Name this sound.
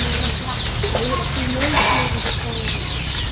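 chicken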